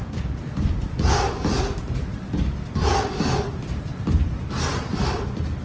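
A man breathing hard during a boxing workout, with short sharp exhalations, often in pairs, about every two seconds.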